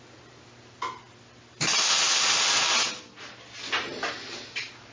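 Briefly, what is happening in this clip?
Workshop handling noises as a welder gets ready to tack steel.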